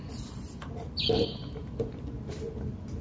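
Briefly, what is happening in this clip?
Plastic set square and ruler handled on drawing paper.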